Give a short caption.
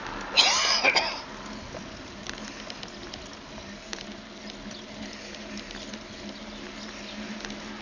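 Steady wind and road noise from a bicycle ride.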